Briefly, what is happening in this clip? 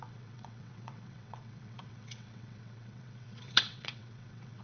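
A few sharp plastic clicks and light taps from handling liquid chalk markers, their caps pulled off and snapped on and the tips dabbing ink onto soft slime.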